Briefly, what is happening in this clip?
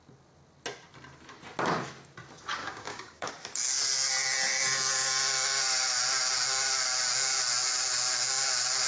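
A few clicks and knocks of parts and tools being handled.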